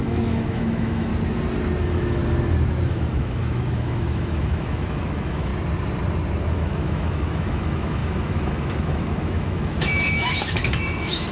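Transjakarta city bus's engine and road rumble, heard from the bus and its doorway as it pulls in and stands at the stop. Near the end come a few sharp clicks and a short high beeping tone.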